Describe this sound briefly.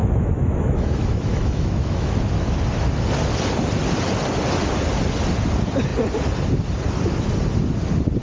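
Small waves washing up and draining back over sand in the shallows, with steady wind rumble on the microphone.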